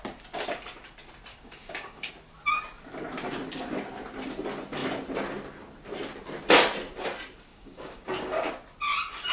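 Clatter and knocks as a homemade Tesla coil is lifted and moved away, with brief squeaks and a sharp knock about six and a half seconds in.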